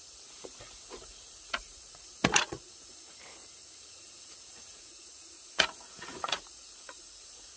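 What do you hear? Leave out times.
Insects drone steadily outdoors, broken by a dozen or so scattered sharp knocks.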